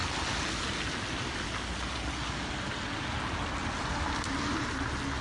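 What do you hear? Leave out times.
Wet-street traffic ambience: a steady hiss of car tyres on wet, slushy asphalt over a low engine rumble.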